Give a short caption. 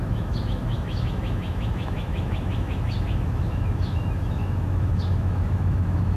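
Small birds chirping on and off.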